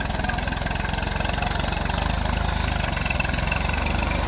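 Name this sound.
tractor engine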